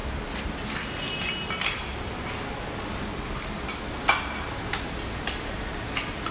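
Dishes and cooking utensils clinking and knocking now and then over a steady background noise, the sharpest clink about four seconds in.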